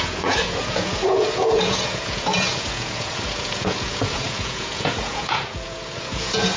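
Onions and garlic sizzling as they fry in an enamelled cast-iron pot, with a metal spoon clinking and scraping against the pot several times as they are stirred.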